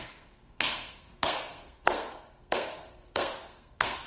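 One person clapping hands in a steady beat, seven claps about one and a half a second, each dying away with a short room echo.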